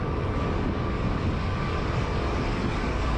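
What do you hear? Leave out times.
Steady road noise of a vehicle travelling along a city street amid traffic, with constant engine tones.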